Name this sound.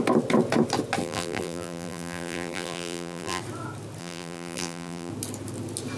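cooking utensil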